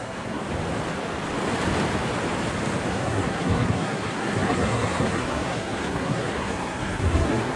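Steady rush of river water around a raft just after a rapid, with wind buffeting the microphone and a couple of low thumps.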